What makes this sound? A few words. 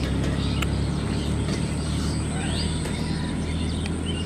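birds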